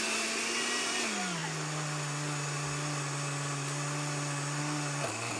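Countertop blender motor running with its lid on, chopping chunks of cheese into shreds. The steady motor tone drops in pitch about a second in and drops again about five seconds in.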